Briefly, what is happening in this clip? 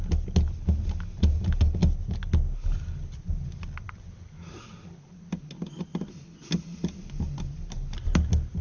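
Hand screwdriver turning the mounting screws of a duplex outlet into a box extender: irregular small clicks and scrapes of the blade in the screw heads, over a low rumbling handling noise.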